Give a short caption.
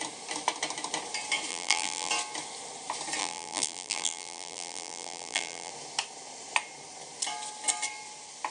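Cubes of stew meat sizzling as they brown in hot oil in a stainless steel pot, with a wooden spoon scraping and knocking against the pot as the meat is stirred. The sizzle is steady, with frequent sharp clicks from the spoon.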